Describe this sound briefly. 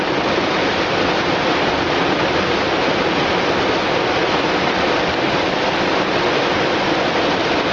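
Small mountain-creek waterfall pouring over rock ledges into a pool: a steady rush of falling, churning water.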